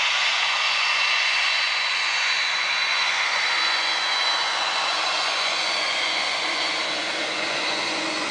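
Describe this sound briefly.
KLM Boeing 747's four jet engines running as the jumbo jet draws near and passes close.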